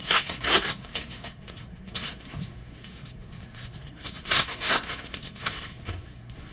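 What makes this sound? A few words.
card pack wrapper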